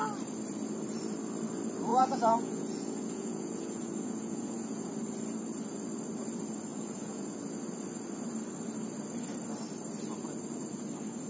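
Steady high-pitched drone of crickets or similar insects, with a lower steady hum beneath it. Two brief warbling calls break in, at the very start and about two seconds in.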